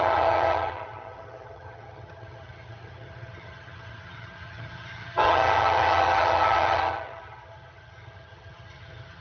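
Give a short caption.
Diesel locomotive's multi-chime air horn sounding four blasts, the third short, in the pattern of a grade-crossing warning. After the last blast.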